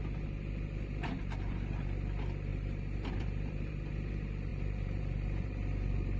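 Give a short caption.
JCB 3DX backhoe loader's diesel engine running steadily under load while digging, with a few short knocks.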